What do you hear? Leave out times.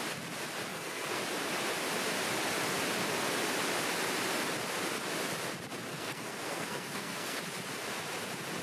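Upper Cataract Falls, a waterfall, rushing with a steady roar of falling water that swells and eases a little in loudness.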